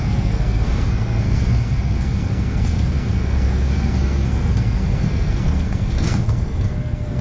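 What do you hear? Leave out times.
Scania K280UB bus's diesel engine and ZF automatic gearbox pulling along the road, loud and steady, the engine note rising and falling through gear changes.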